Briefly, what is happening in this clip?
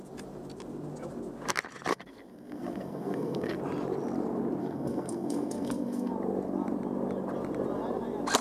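Airsoft guns firing sharp single cracks.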